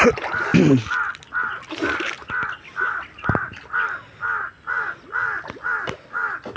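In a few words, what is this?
bird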